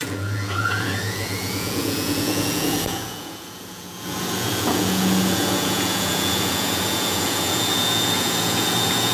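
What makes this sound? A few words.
washing machine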